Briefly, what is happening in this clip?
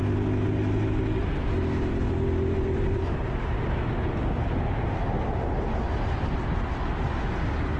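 Honda Super Cub C125's single-cylinder engine and exhaust running while riding.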